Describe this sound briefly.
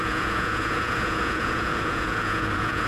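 Suzuki DRZ400SM's single-cylinder four-stroke engine running at a steady cruising speed under loud wind rush on a helmet-mounted microphone.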